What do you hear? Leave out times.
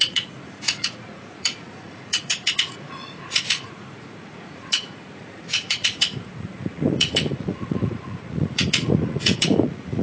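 A steel chisel working mini banyan bonsai roots: sharp taps with a short metallic ring, in quick clusters of two to five.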